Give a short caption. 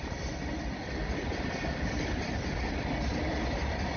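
Freight train of BOXN-type open steel wagons rolling past close by.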